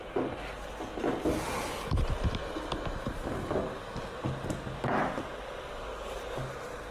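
Tools and small parts handled on a workbench: a string of light knocks and rubs, with the sharpest knocks about two seconds in and again about five seconds in, over a steady low hiss.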